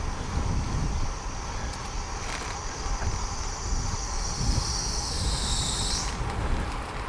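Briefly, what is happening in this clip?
Wind buffeting the microphone of a helmet-mounted camera on a road bike riding into a headwind.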